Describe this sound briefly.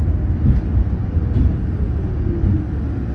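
Steady rumble of a New York City R46 subway car running, heard from inside the car.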